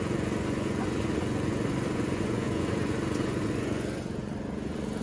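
Engine-driven sugarcane juice machine running steadily, its small engine firing evenly as a cane stalk is fed through the crushing rollers. It goes a little quieter about three and a half seconds in.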